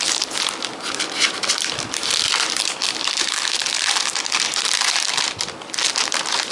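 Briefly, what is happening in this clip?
Clear plastic document bag crinkling as it is handled, in irregular bursts with short quieter gaps, mixed with paper leaflets rustling.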